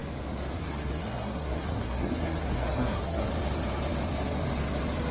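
Diesel engine of a Hino 500 concrete mixer truck running with a steady low rumble as the truck moves close by, growing slightly louder about one and a half seconds in.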